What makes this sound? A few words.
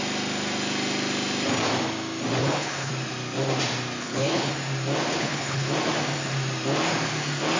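motorcycle engine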